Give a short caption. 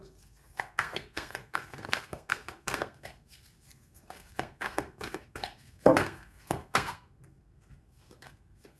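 Deck of oracle cards shuffled by hand in several short bursts of rustling, the cards flicking and tapping together.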